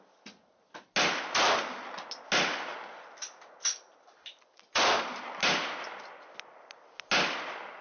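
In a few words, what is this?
pistol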